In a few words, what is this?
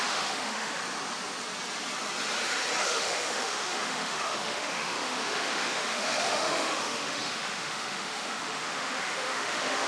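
ambient noise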